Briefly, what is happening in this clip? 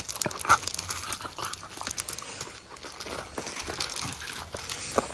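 Two puppies play-fighting on gravel: scuffling and gravel crunching under their paws.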